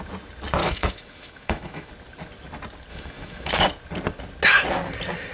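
Hard plastic parts of a Transformers Kingdom Inferno action figure clicking and rattling as the figure is handled mid-transformation, its fists being flipped around. A handful of scattered clicks, the loudest about three and a half seconds in.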